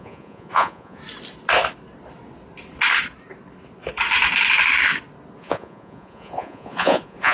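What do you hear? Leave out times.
Plastic Play-Doh cans and lids knocking and clattering against a plastic high-chair tray: a handful of separate taps.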